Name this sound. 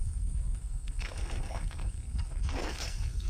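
water splashing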